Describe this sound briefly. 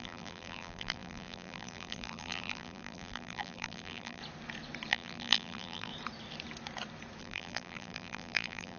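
Puppy, a young American Bully, gnawing and chewing a raw chicken leg held to its mouth: a continual run of wet crunches and sharp tooth clicks over a steady low hum.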